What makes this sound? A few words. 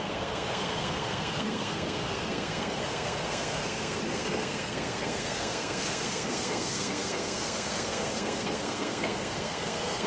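bullet train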